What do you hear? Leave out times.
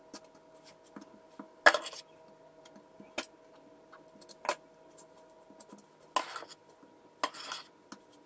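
Metal spatula scraping buttercream out of a ceramic bowl and tapping against the bowl and the plastic cutting board: short scrapes and clicks at irregular intervals.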